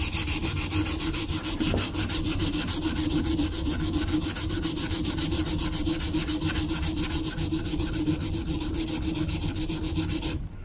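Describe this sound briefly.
Steel back of a 3/8-inch Marples chisel scrubbed back and forth on a wet 400-grit diamond plate in rapid, even strokes, grinding down the high spots to flatten the back.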